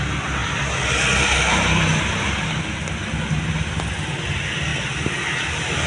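Isuzu Panther's diesel engine idling steadily, heard from inside the cabin.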